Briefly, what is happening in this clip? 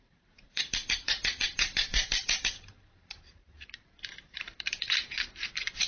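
Small plastic dolls and their snap-on plastic dresses clattering and clicking as they are handled in a bowl, in several bursts with pauses between. Some bursts are rapid runs of even clicks.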